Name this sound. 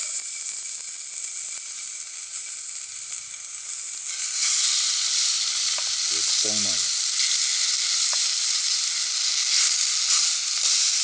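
frying meat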